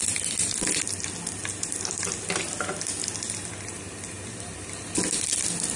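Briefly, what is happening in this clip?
Urad dal vadais deep-frying in hot oil, a dense crackling sizzle.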